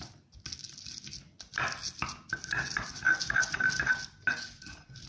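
Stone pestle grinding and scraping raw chilies, shallots and garlic against a stone mortar into spice paste: a run of knocks and gritty scrapes. About halfway through it becomes a fast, rhythmic grinding of about five strokes a second with a squeaky edge.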